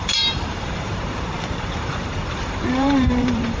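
A metal spoon clinks once against a stainless steel bowl, ringing briefly. Near the end comes a short, closed-mouth hummed "mm" with a soft knock in the middle of it.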